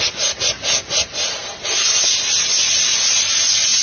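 Hands rubbing a sheet of cardstock flat against a craft mat to press the adhesive down: several short scratchy strokes, then from about two seconds in a steady, high hissing rub.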